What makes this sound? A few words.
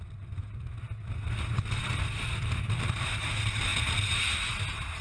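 wind noise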